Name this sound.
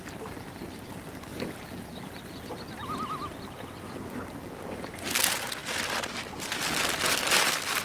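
wind and water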